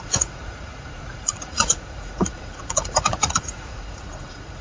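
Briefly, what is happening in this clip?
Computer keyboard typing in several short bursts of keystrokes with pauses between them.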